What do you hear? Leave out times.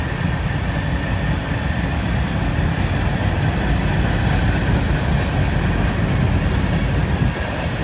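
Freight train of covered hopper cars rolling past: a steady rumble and clatter of wheels on rail.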